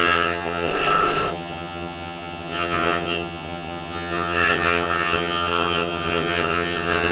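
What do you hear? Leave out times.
Electric bench grinder running steadily while a block of wood is pressed against its grinding wheel, giving a rasping grind that stops and starts over several passes.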